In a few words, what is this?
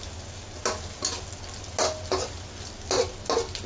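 wok stir-frying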